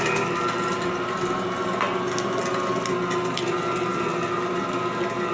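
Cabela's electric meat grinder running steadily with a motor hum while it grinds chunks of pork, with a couple of sharp clicks about two and three and a half seconds in.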